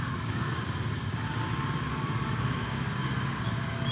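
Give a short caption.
KRL Commuter Line electric train approaching along the track, a steady rumble with a few faint, thin, high squeals.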